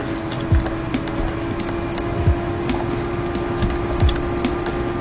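Light, irregular clicks of a computer keyboard and mouse being worked, over a faint steady hum.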